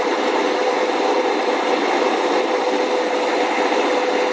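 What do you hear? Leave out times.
Steady roar of a jet airliner's engines and rushing air heard inside the passenger cabin during the descent.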